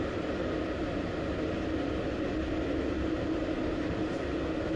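Steady mechanical hum and rumble of a moving cable car, heard from inside the cabin, with a low steady tone running through it.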